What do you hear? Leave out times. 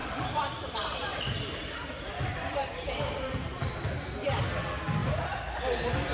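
Basketball game in a gym: the ball dribbling and bouncing on the hardwood floor, sneakers squeaking and players calling out, echoing in the large hall.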